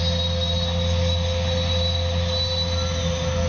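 WARSM-DP5000L computer-controlled panel beam saw running in automatic mode: a steady mechanical hum with a thin high whine over it.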